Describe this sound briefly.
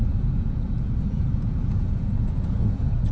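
Steady low rumble of a car heard from inside the cabin.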